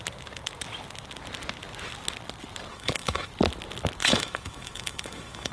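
Small twig-kindling campfire crackling as it catches, with scattered sharp ticks and a few louder snaps a little past halfway.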